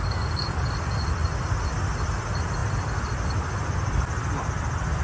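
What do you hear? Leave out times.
Outdoor ambience: a steady low rumble.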